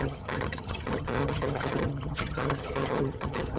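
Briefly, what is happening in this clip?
Water slapping and sloshing irregularly against the hull of a small boat at sea, with wind on the microphone.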